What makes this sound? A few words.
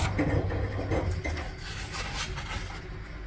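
paper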